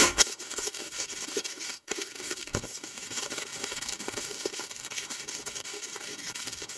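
Metal spoon stirring and scraping against the bottom of a stainless steel pot of water, with undissolved citric acid and raw sugar grit rubbing as they are dissolved; a steady scratchy rubbing that breaks off briefly twice.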